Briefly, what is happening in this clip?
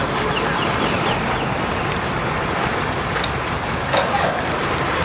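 Boat engines idling at a launch ramp with a steady low hum.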